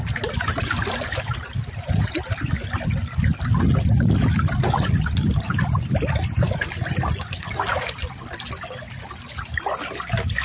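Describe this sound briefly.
Water splashing and lapping against a canoe hull in choppy water, irregular and continuous.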